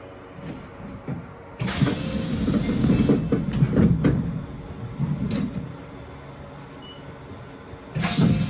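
Mizuma Railway electric train running, wheels clicking over rail joints. Two louder stretches of running noise each start and stop suddenly, one about one and a half seconds in and one near the end.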